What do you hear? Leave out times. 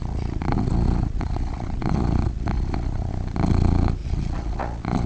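A cat purring close up.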